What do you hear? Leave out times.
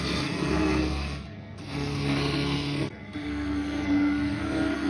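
Wood lathe running with a hand chisel cutting into the spinning wood blank: a steady hiss of cutting over a wavering motor hum. The sound breaks off and changes abruptly several times.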